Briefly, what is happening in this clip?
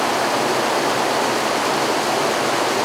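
River water flowing, a steady even rush with no change in level.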